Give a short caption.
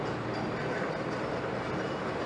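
Steady mechanical din of heavy construction machinery: the diesel engines of crawler cranes and drilling rigs running together, with faint high-pitched tones now and then.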